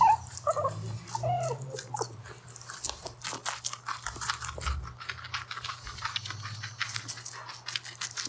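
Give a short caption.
Guinea pigs chewing cucumber: a rapid, steady run of small wet crunches and clicks as they bite and grind the pieces.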